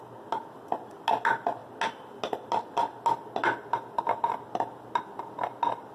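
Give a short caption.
A wooden spatula knocking and scraping against a glass bowl as thick mango-yogurt batter is pushed out into a steel mixer jar.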